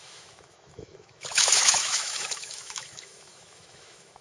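Water splashing: one burst about one and a half seconds in that fades out over about a second, with a faint knock just before it.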